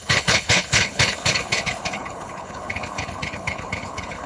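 Van Brocklin-built 3.5-inch gauge live steam 4-6-0 ten-wheeler locomotive chuffing as it starts off, about four sharp exhaust beats a second. The beats are loud at first and grow fainter after a couple of seconds as it pulls away.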